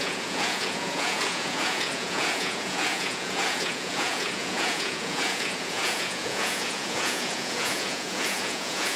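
Brausse automatic die-cutting machine running, a steady mechanical din with a rhythmic clatter of about two strokes a second.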